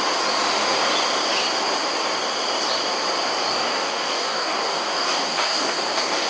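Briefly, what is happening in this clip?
Steady, high-pitched insect chorus over a constant background hiss, with a few faint ticks.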